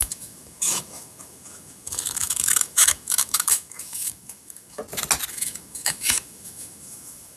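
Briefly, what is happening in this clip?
Paper pieces and ticket-style stickers handled close up and laid onto a notebook page: crisp paper rustling and crinkling in short, irregular bursts, with light taps and clicks from metal tweezers.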